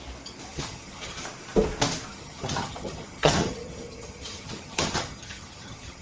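Kitchen clatter: a scattered series of sharp knocks and clunks, like cupboard doors or pots and dishes being handled, with a short steady tone for about a second near the middle.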